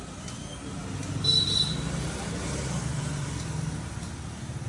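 Low, steady rumble of a motor vehicle engine running, swelling for a few seconds in the middle, with a brief high squeak about one and a half seconds in.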